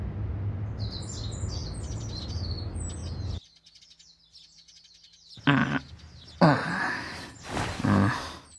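Small birds chirping, morning birdsong in short high chirps, over a steady low hum that cuts off about three and a half seconds in. A few short murmurs come about five and a half seconds in and again later, as a sleeper stirs.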